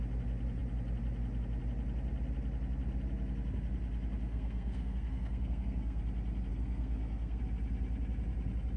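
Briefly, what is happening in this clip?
Diesel engine of compact earth-moving machinery, a mini excavator and skid steer, running steadily at working speed.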